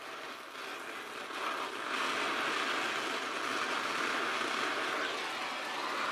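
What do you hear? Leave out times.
Oxyacetylene torch flame hissing steadily while it heats a steel rod to cherry red for bending.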